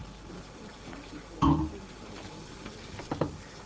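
Knocks and handling noise at a lectern microphone as the speaker settles in: one sharp thump about one and a half seconds in, then a few lighter knocks near the end, over the hush of a room.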